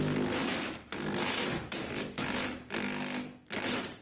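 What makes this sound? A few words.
drill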